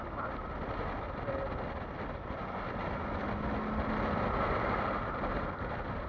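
Kawasaki Versys-X 300 parallel-twin engine running at riding speed on a gravel road, heard from the rider's helmet under a steady rush of wind and tyre noise. The noise swells a little in the middle, where a brief steady hum comes in.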